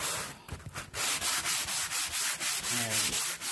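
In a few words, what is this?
sanding block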